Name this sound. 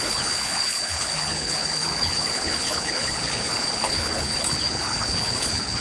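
insects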